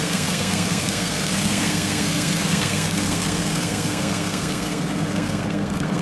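Diced chicken breast sizzling in a frying pan, with a steady low hum underneath. The sizzle softens near the end as curry sauce is poured in over the chicken.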